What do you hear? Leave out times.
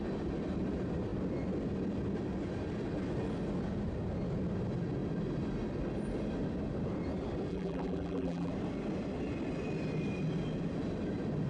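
Empty flat cars of a BNSF freight train rolling past at speed: a steady rumble and rattle of steel wheels on rail, with faint high wheel squeal now and then.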